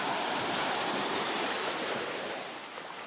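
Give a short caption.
Surf on a steep sandy beach: waves breaking and washing up the sand in a steady wash that swells and eases with each wave.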